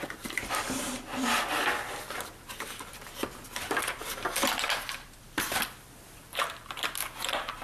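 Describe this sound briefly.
Hands rummaging through a drawer of small plastic containers.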